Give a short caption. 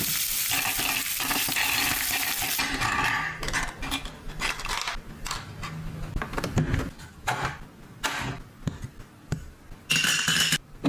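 Plastic toy kitchen pieces being handled: clicks, taps and light clatter of toy food, utensils and dishes.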